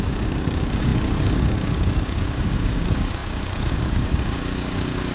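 Small engine of a homemade motorized rail cart running steadily as the cart travels along the rails.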